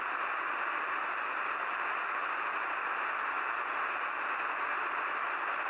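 Steady shortwave static hiss from a Sony ICF-SW07 receiver's speaker, tuned to 15235 kHz AM with no programme audio: the Radio Canada International transmission has gone off air.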